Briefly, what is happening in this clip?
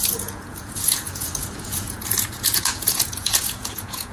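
Costume jewelry being handled and sorted.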